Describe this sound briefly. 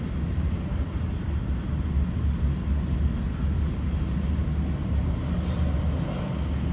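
Steady low rumble inside a stopped car's cabin: the car's idle and a freight train rolling through the grade crossing ahead blend into one continuous drone.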